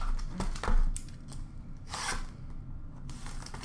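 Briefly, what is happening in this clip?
Plastic hockey card pack wrappers being torn open and crinkled by hand.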